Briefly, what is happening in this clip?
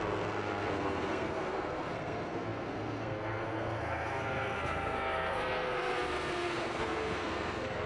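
Low-flying military helicopters: a fast rotor beat.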